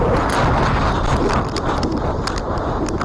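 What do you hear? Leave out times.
Wind buffeting the microphone of a model rocket's onboard camera as the rocket descends under its parachute: a steady rumbling rush with frequent sharp clicks and knocks.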